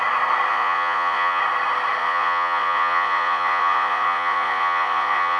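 ESU sound decoder in a Roco model FS D345 diesel locomotive playing a steady diesel engine idle, taken from a recording of the real D345, through the model's small onboard speaker. It sounds thin, with almost no bass.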